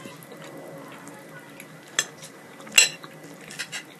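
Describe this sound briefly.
Metal fork clinking against a dinner plate while eating.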